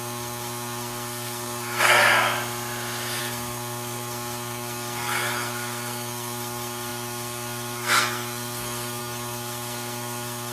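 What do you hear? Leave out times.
Steady electrical mains hum.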